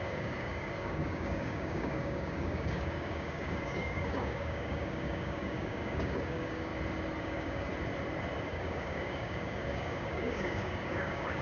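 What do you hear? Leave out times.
MIA Mover, a rubber-tyred automated people-mover train, running along its concrete guideway into a station: a steady running rumble with a faint steady whine and a few sharp knocks.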